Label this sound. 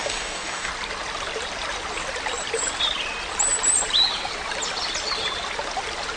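birds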